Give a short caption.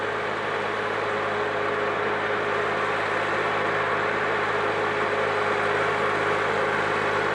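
Farm tractor's diesel engine running steadily under load as it drags a tined cultivator through a waterlogged paddy field, growing gradually louder as it approaches.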